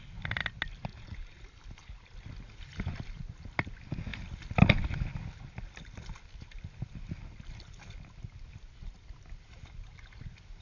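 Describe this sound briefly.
Lake water lapping and sloshing against an inflatable belly boat.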